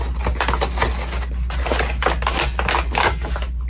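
A person chewing a bite of a soft fried chicken sandwich close to the microphone: many small irregular mouth clicks and wet crackles.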